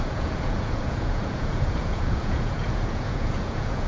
Recording of a heavy storm with hailstone and thunders.
AB stereo recording (17cm) made with Sennheiser MKH 8020 on Sound Devices Mix-Pre6 II.
województwo małopolskie, Polska, 9 July 2021